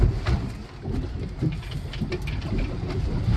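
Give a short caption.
Wind rumbling on the microphone and sea noise aboard a small boat at sea.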